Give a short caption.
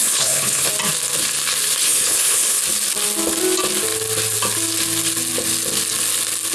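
Chopped vegetables, minced meat and rice sizzling as they fry in a stainless steel pot, stirred and scraped with a wooden spoon while tomato paste roasts in with them.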